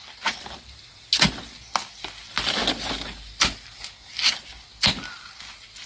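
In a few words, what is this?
chopping tool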